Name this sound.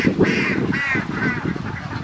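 duck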